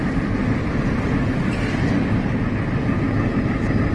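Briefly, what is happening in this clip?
Car engine and road noise heard from inside the moving car, a steady rumble.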